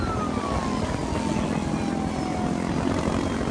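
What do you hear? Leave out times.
A police car siren wailing.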